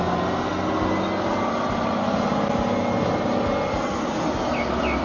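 Concrete mixer truck's diesel engine running steadily as the truck drives slowly by on a wet road, with tyre noise under it. A few short high chirps come near the end.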